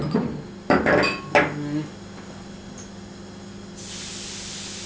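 Wine glasses and a wine bottle set down on a wooden dining table: a few short glassy clinks and knocks in the first two seconds. About four seconds in, a steady hiss starts abruptly as a microwave oven runs.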